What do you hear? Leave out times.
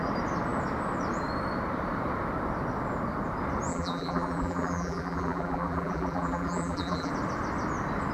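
Steady, unchanging rumble of background noise with no clear pitch, which the recordist presents as a disorienting low frequency noise, with small birds chirping and trilling repeatedly over it.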